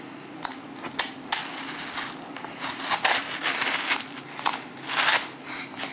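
Small folding knife slicing along the paper top edge of a cushion mailer envelope: a few sharp clicks, then scratchy cutting and tearing of the paper in spurts, the loudest about five seconds in.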